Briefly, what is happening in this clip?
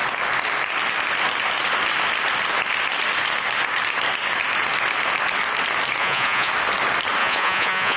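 Audience applauding.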